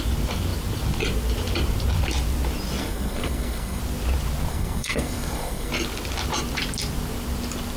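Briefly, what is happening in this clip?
Close-miked chewing of tandoori roast chicken, with irregular wet mouth clicks and smacks, over a steady low hum.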